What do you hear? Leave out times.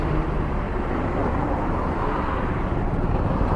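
Steady motor-vehicle noise.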